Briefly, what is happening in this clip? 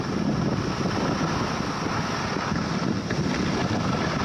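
Heavy wind buffeting the phone's microphone as the filmer skis down a groomed slope, mixed with the hiss of skis on snow.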